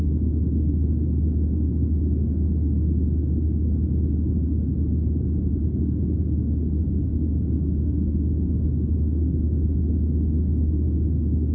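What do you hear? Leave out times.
Steady low rumble of jet engines and rushing air inside the cabin of a Southwest Airlines Boeing 737 climbing out after takeoff.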